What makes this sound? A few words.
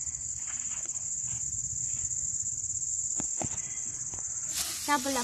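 insects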